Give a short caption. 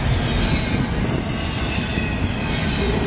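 A double-stack intermodal train's container well cars rolling past close by: a steady rumble and clatter of steel wheels on rail.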